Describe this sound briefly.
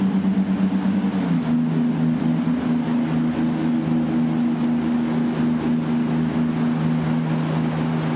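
Twin Yanmar diesel engines of an aluminum jet boat running hard through river rapids, over the rush of whitewater. The engine note shifts a few times and climbs.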